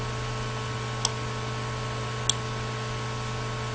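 Two light computer-mouse clicks, about a second in and again at two and a half seconds, over a steady low hum and hiss from the recording setup.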